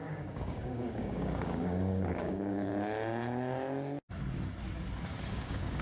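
Rally car engines at speed: one car's engine revs up steadily, rising in pitch for a couple of seconds, then cuts off suddenly. A second rally car, a Mitsubishi Lancer Evolution X, follows with its engine running at lower, steadier revs as it comes up to the corner.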